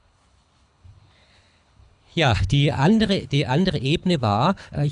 Innstraße, Innsbruck, Österreich - Speakers Corner: Historian Horst Schreiber in the Park
Innsbruck, Austria, 7 June 2018, ~19:00